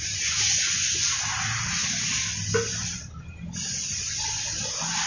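Carburetor cleaner spraying under pressure through a fuel injector held open by battery current, a steady hiss. It cuts off abruptly a little over two and a half seconds in, then resumes about half a second later.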